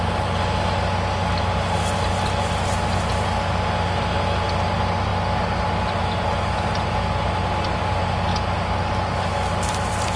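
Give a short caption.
New Holland T7-210 tractor's six-cylinder diesel running steadily under load while pulling a mounted plough through the soil, a low drone with a thin steady whine above it.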